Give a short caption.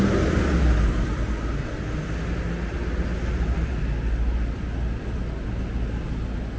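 City street traffic with a steady low rumble.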